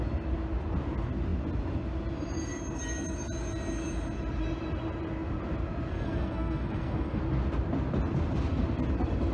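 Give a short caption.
Freight train of autorack cars rolling steadily past, a continuous rumble of wheels on rail.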